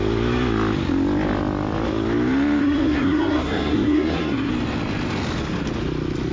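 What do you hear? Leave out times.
Gas Gas EX250F dirt bike's 250 cc four-stroke single-cylinder engine under race throttle, revving up and easing off again and again.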